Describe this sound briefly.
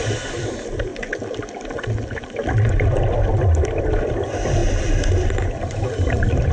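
Scuba divers' regulator breathing heard underwater: a steady low rumble and gurgle of water and bubbles.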